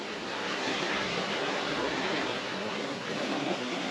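Sea waves surging and foaming over shoreline rocks: a steady rush of whitewater that builds during the first second.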